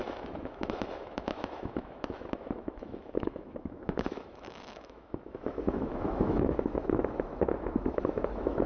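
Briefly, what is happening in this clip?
Firework rockets and firecrackers going off in a dense, irregular stream of bangs and pops.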